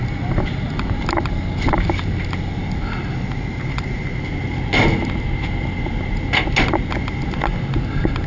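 Sharp metallic knocks and clanks from a ship's steel door being opened and passed through, the loudest about five seconds in, over a steady low hum of shipboard machinery.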